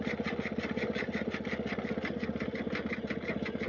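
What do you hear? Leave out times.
Small petrol engine driving a toka chaff cutter that is chopping green fodder, the flywheel-mounted blades making a fast, even chopping rhythm over the steady engine drone.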